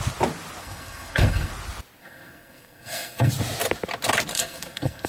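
The door of a Volvo V70 closing with a single heavy thump about one and a half seconds in. Later, from inside the cabin, a quick run of sharp clicks and knocks before the engine is started.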